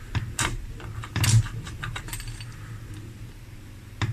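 Scattered small clicks and light rattles of a clip-on current probe and its cable connector being handled, about five separate clicks, over a faint steady low hum.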